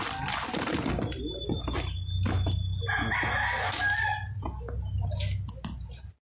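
Soil being sifted by hand through a wire-mesh screen into a sack: scraping and rattling of mesh and stick, with two sharp knocks about two and three and a half seconds in. A long drawn-out call sounds in the background and a low steady hum runs under the middle.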